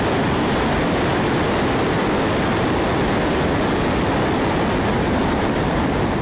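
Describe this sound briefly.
Wind and road noise rushing over the microphone of a camera mounted on a 2009 Chevrolet Cobalt SS accelerating flat out in a roll race.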